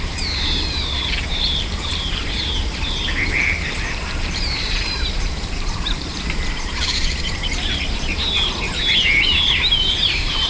in the morning, Various bird tweets, birds sound, Fly sound, Chicken roar
Binaural recordings, Sony PCM D100+ Soundman OKM II
Taitung County, Taiwan, 14 April 2018, 07:47